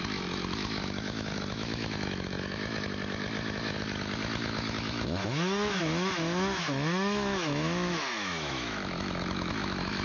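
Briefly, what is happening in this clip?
Two-stroke chainsaw revving.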